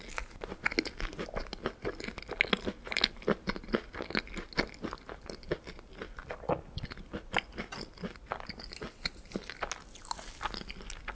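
A mouthful of chocolate layer cake being chewed close to the microphone, a rapid, irregular run of wet clicks and crunches. Near the end a wooden fork cuts into the cake.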